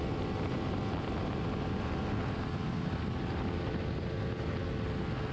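Kawasaki Ninja 400's parallel-twin engine running steadily at highway cruising speed, with heavy wind noise over the microphone.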